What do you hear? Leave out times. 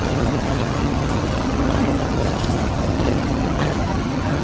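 A steady low rumble with a fast, regular pulse, like an engine running, with a few short clicks over it.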